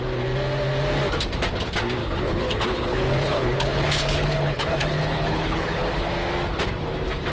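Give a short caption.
Mitsubishi Lancer Evolution IX rally car's turbocharged 2.0-litre four-cylinder engine, heard from inside the cabin, revving hard and climbing and dropping in pitch again and again through the gears at stage speed. Scattered knocks and clatter come from the gravel road under the car.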